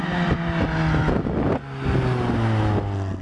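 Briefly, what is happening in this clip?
Toyota Corolla AE111 with a swapped naturally aspirated 2ZZ-GE 1.8-litre engine and a 63 mm exhaust accelerating hard, its revs climbing and dropping through gear changes.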